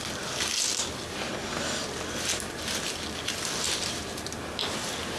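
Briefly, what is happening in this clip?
Soft rustling and scraping of something being handled and adjusted close to the microphone, with a few light clicks scattered through it.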